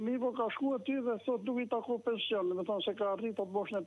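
Speech: a caller talking continuously over a telephone line, the voice thin and narrow in sound.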